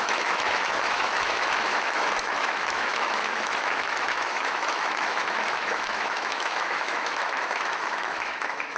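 Audience applauding loudly, a dense mass of clapping that eases off near the end.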